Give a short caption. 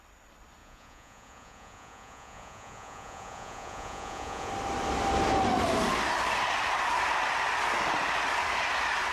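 Locomotive-hauled passenger train of grey coaches passing at speed.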